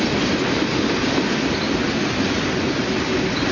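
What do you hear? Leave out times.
Freight cars of a long train rolling steadily past, the sound of steel wheels running on the rails; container well cars give way to boxcars and a tank car.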